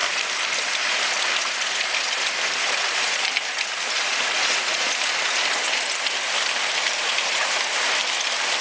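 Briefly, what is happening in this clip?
Small hailstones falling steadily onto a wooden deck and a glass-topped patio table: a dense, even clatter of countless tiny impacts that does not let up.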